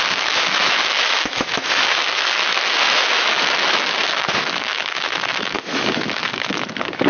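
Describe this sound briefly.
Aerial fireworks display with shells bursting.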